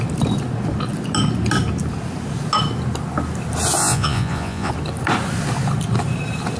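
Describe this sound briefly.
Close-up chewing of a mouthful of salmon poke bowl, with scattered sharp clicks of a plastic fork against a ceramic bowl.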